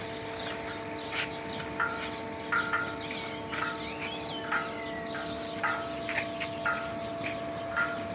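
The boat crane's motor hums steadily at an even pitch. About a dozen short, high chirps and squeaks are scattered over the hum, one of them sliding in pitch about three and a half seconds in.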